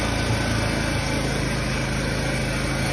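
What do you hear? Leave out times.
ATV engine running steadily while the four-wheeler is ridden along the trail.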